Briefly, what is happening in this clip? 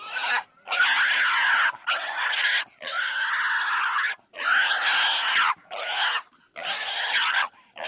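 A pig squealing.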